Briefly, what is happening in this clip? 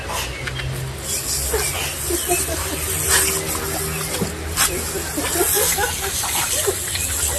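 Garden hose spray nozzle running steadily onto a man's face as he rinses out pepper spray, with short non-word vocal sounds from him throughout.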